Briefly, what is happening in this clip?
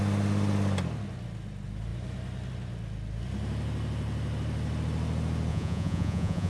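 Jeep Cherokee XJ engine held at high revs under load while pulling a stuck vehicle, its tyres digging into sand.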